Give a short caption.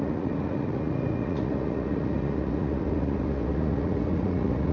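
JR Shikoku 2700 series diesel limited express heard from inside the passenger cabin as it pulls away and gathers speed. Its engines and running gear make a steady drone, with engine tones that shift and rise as it accelerates. A few light clicks come in the later part.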